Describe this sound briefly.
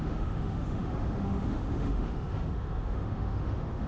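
Hanshin 5500 series electric train running on the rails, heard from the driver's cab: a steady low rumble with a couple of faint clicks.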